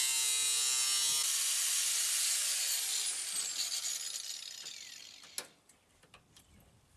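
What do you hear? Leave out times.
Corded angle grinder with a thin cut-off wheel slicing through the sheet steel of a car trunk lid. It runs in several long cuts with a high whine, and the motor winds down with a falling pitch in the pauses between cuts.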